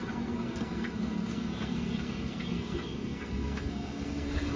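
Motor vehicle engine and road traffic running steadily, with a low hum that swells about three and a half seconds in.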